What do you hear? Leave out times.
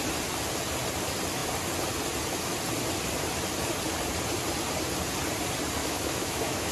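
A small waterfall and mountain stream pouring over boulders: a steady, even rush of water.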